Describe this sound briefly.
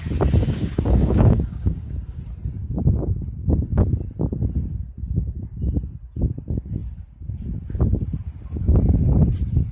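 Wind buffeting a phone's microphone outdoors, a low rumble that rises and falls in irregular gusts.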